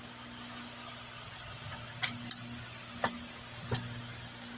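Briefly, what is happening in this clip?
Hands working a rubber gasket into a plastic Hemi valve cover.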